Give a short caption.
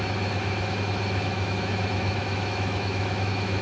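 Taiwanese metal lathe running steadily, its spindle turning a steel test bar during light finishing cuts with a high-speed steel tool. It makes an even low hum with a thin high whine above it.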